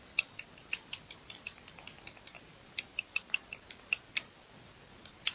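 Light, sharp taps and clicks on pencils, irregular, several a second with short pauses.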